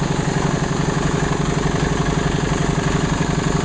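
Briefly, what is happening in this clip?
1930 Atlas Diesel type C2DKV monoblock compressor, a diesel engine and air compressor in one casting, running steadily with a fast, even beat.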